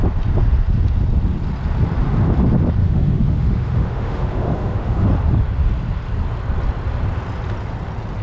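Wind buffeting the microphone of a moving recumbent trike riding into a headwind: a loud, uneven low rushing noise that eases slightly near the end.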